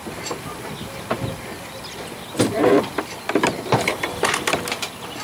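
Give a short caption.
Sailboat rigging and deck hardware creaking, clicking and knocking at irregular moments as the boat moves slowly.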